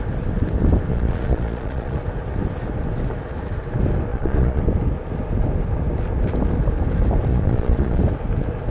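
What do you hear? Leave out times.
Wind buffeting the microphone during a Onewheel ride, a loud, gusty rumble with a faint steady hum underneath.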